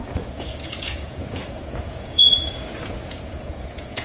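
Clothing being handled and rustled as garments come out of a cardboard box, with one short, sharp high-pitched sound a little past halfway.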